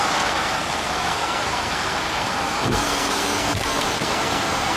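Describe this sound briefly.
A car pulling up on a street.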